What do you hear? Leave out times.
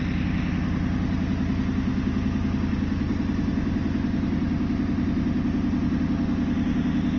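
Diesel engine of a mobile crane running steadily.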